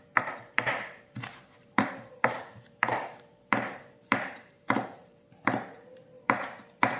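Chef's knife slicing spring onions on a wooden cutting board: the blade knocks the board in a steady rhythm, about two cuts a second.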